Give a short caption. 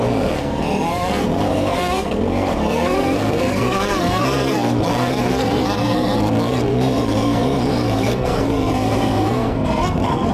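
Dirt bike engine ridden hard, its pitch rising and falling with the throttle, heard loud from the rider's helmet camera.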